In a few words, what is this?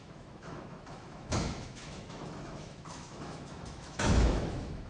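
thump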